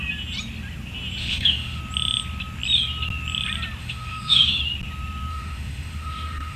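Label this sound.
songbird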